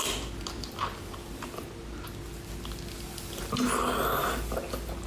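Close-up eating sounds of a person biting and chewing a cooked octopus: a loud, wet bite just after the start, a quieter stretch of chewing, then another loud mouth sound about three and a half seconds in.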